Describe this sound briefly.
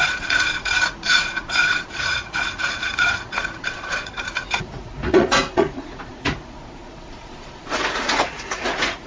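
Quick, steady scraping and rattling against a metal pan or bowl, which rings faintly under the strokes.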